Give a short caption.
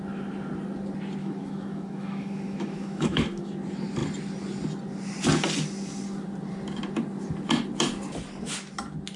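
Scattered clicks and knocks of hard plastic parts being handled and snapped together as the wind vane and wind cups are fitted to an Ambient Weather WS-2902C sensor array. A steady low hum runs underneath throughout.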